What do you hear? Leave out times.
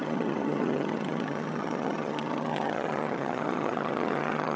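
Police helicopter hovering low overhead: loud, steady rotor and engine noise that goes on without a break.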